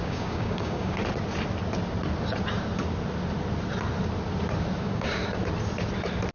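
A freestyle football being juggled: irregular light knocks of the ball against feet and legs, over a steady low hum.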